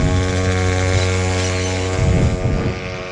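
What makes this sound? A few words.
outboard motor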